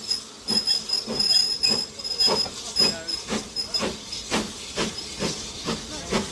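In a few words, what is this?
steam locomotive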